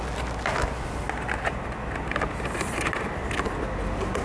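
Plastic brining bucket and its lid being handled and fitted on: several light plastic clicks and taps, the sharpest about three seconds in, over a low steady hum.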